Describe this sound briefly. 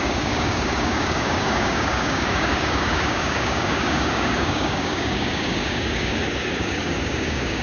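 Waterfall and rushing creek.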